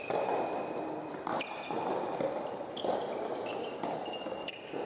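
Soft tennis rally in a large indoor hall: the soft rubber ball is struck by rackets four times, roughly every second and a half, the serve first and loudest, with high squeaks running between the hits.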